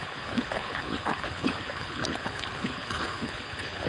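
Footsteps walking on a dirt path, about two steps a second, over a steady outdoor hiss.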